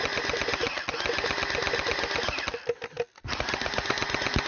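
Electric gel blaster firing on full auto: a fast, even rattle of shots over the whine of its motor and gearbox, in two long bursts with a short break a little over two and a half seconds in.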